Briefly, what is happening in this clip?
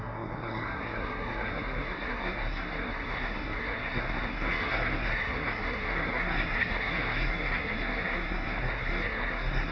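River water: muffled, irregular splashing and sloshing as a hand lowers a small fish into the shallows.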